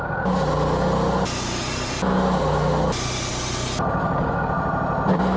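Wood-Mizer LT40 portable band sawmill running, its engine steady while the band blade cuts through ponderosa pine. The sound jumps abruptly about once a second, as short spliced clips alternate between louder and quieter stretches of the cut.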